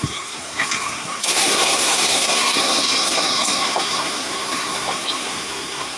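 Chestnut teal duckling splashing in the water inside a galvanised metal watering can while bathing: a rush of splashing that starts suddenly about a second in and slowly dies away.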